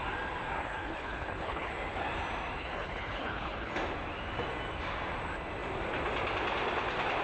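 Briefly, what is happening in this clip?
Steady machine noise of an automated car-body assembly line: industrial robots and fixtures running, with a continuous hiss and an occasional click.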